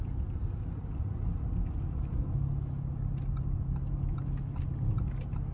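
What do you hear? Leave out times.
The 4.0-litre twin-turbo V8 of a Lamborghini Urus Performante with its Akrapovič exhaust, heard from inside the cabin.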